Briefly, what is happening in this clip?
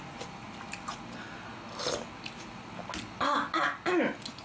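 A woman coughing and clearing her throat.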